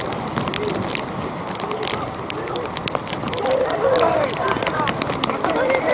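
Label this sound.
voices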